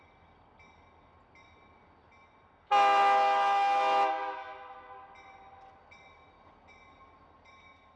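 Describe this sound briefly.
Diesel locomotive's multi-chime air horn sounding the grade-crossing warning as it approaches a road crossing: four loud blasts, two long, a shorter third, and a long fourth held on. Each blast is a chord of several steady tones.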